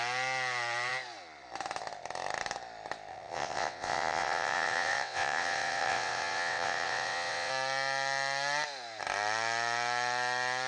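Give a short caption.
Two-stroke chainsaw running at high revs as it cuts into the trunk of a large bayur tree, its pitch sagging and recovering as the bar loads in the wood.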